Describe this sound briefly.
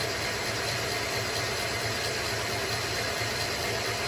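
Krups stand mixer motor running steadily, whisking egg whites as hot sugar syrup is poured in a thin stream: the whipping stage of boiled icing.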